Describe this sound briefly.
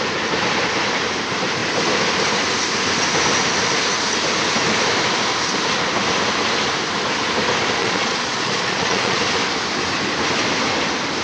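A freight train of tank cars rolling past: a steady rolling noise of steel wheels on rail, with repeated clicks as the wheels pass over rail joints.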